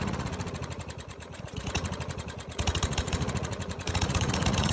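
Lawn-Boy push mower's Briggs & Stratton single-cylinder engine running as mouthwash is squirted into its intake: it slows down over about two seconds, labours at low speed, then picks back up near the end.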